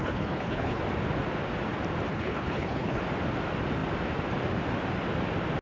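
Ocean surf washing steadily onto a sandy beach, with a low rumble of wind on the microphone. The sound drops out for an instant just before the end.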